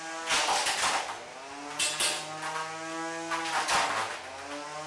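Combat robots' electric motors whining at steady, shifting pitches, broken by three sharp crashes as the robots hit each other and the arena.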